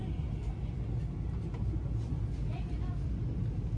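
Steady low rumble inside a Vande Bharat Express electric train coach, the running noise of the train, with faint voices in the middle.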